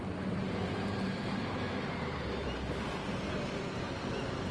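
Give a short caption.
Street traffic on a wet road: a steady wash of tyre and engine noise with a low hum running under it.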